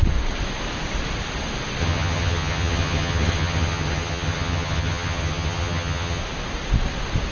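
Storm wind: uneven gusts buffeting the microphone with low thumps, over a steady rushing hiss.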